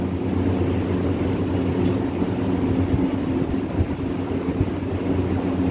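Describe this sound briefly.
A steady low mechanical hum, like a motor or fan running without change.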